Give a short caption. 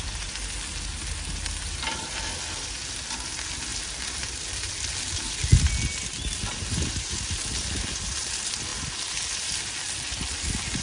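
Sausages and burgers sizzling on a gas barbecue grill: a steady hiss of frying fat.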